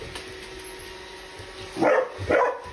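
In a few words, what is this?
dog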